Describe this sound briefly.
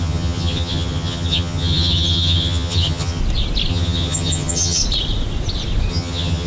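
Birds singing and twittering in the background, with scattered light taps as a great spotted woodpecker pecks and chips at rotten wood, over a low steady rumble.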